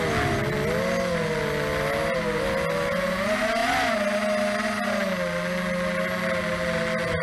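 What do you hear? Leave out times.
Motors and propellers of an FPV multirotor drone in flight: a steady buzz of several close tones that waver up and down together.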